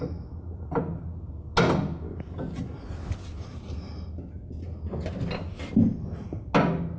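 Metal clanks and clicks of a lawn tractor's mower deck being fitted to its rear hanger bracket: a sharp clank about two seconds in, two more near six and seven seconds, with lighter handling rattles between.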